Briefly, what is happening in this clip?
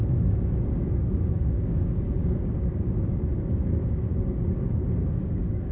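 Steady low rumble of engine and tyre noise inside a moving car's cabin while driving along a road.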